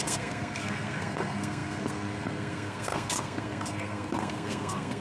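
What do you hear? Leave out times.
Tennis ball being hit back and forth in a baseline rally on a hard court.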